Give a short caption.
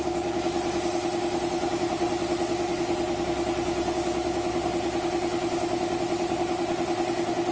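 Air compressor running steadily, a loud, even motor hum with a fast chugging pulse as it feeds a paint spray gun.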